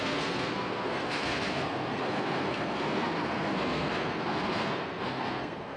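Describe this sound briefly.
R62 subway train pulling out of the station and accelerating past.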